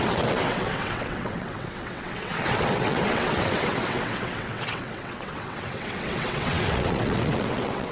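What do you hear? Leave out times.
Sea waves breaking on a shore.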